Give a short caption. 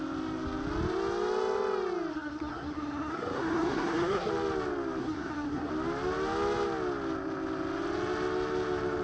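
Mini-H quadcopter's electric motors and HQ 5x4 two-blade propellers whining in flight, several close tones rising and falling together as the throttle changes, heard from the camera on board.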